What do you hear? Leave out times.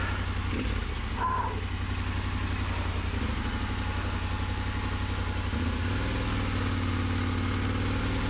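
Yamaha Ténéré 700's parallel-twin engine running at fairly steady low revs.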